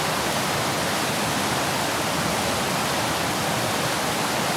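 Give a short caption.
Shallow rocky river rushing over rapids: a steady, even rush of white water.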